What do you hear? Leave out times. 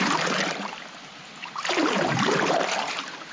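Kayak paddle strokes splashing in the water.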